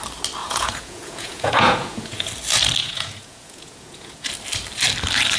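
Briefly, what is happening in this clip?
Fillet knife slicing and scraping through halibut flesh along the bones, in short, uneven strokes.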